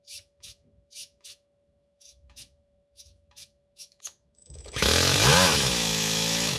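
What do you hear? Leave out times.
A few light clicks.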